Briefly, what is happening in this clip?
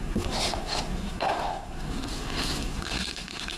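Plastic packaging being handled and pulled apart while a mini RC car is unboxed from its drink-can-shaped case: crinkling and tearing of plastic, with scattered sharp clicks and knocks of the case parts.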